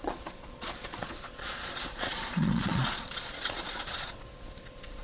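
Paper and plastic crafting bits rustling and crinkling while being rummaged through, with scattered small clicks and a brief low sound about two and a half seconds in.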